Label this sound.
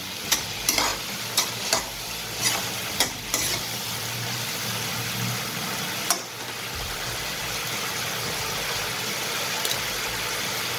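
frying pan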